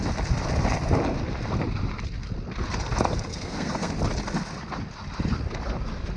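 Mountain bike rolling fast down a dirt forest trail: tyre noise over dirt and roots with frequent knocks and rattles from the bike over bumps, and wind buffeting the microphone.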